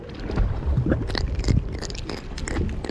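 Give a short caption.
A grunt held in the hand, grunting: an irregular run of crunching clicks made as it grinds its throat teeth.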